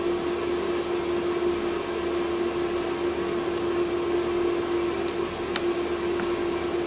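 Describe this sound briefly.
A steady single-pitched hum runs throughout, with a few faint small clicks of metal parts as a collet clamping nut is threaded by hand onto a stud-weld head's stud holder.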